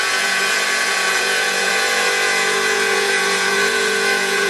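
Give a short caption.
Einhell TC-TC 618 wet tile saw running with its blade grinding through a ceramic tile fed at a 45-degree angle.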